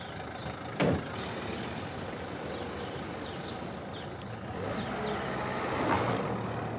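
A taxi's door shut once with a sharp slam about a second in, over the steady sound of a car engine running and street noise; a lighter knock comes near the end.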